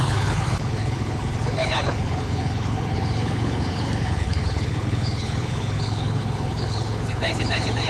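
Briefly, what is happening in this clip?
Motorcycle engine running steadily at low speed, with brief voices now and then.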